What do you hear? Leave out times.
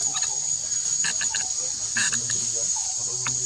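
Steady high-pitched insect drone.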